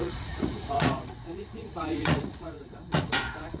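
Paintball marker firing three single shots, sharp pops about a second or so apart.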